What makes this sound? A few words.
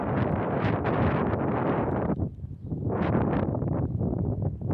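wind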